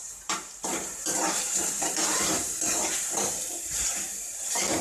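Metal ladle stirring and scraping round a metal kadai in repeated strokes, over the steady hiss of onions, capsicum and sauces sizzling in hot oil.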